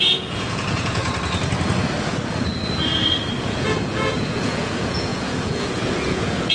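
Steady engine and road noise of a motorbike riding through town traffic, with several short vehicle horn toots, two of them close together near the end.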